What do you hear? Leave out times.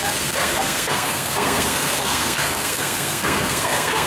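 Stir-fried noodles and bean sprouts sizzling steadily in a hot frying pan, with frequent clacks and scrapes as a spatula and chopsticks toss them against the pan.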